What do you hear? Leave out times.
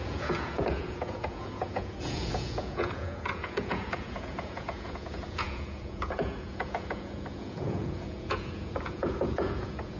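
Irregular clicks, taps and knocks of a hand screwdriver and loose screws against a treadmill's plastic housing as the back-cover screws are taken out, over a low steady background rumble.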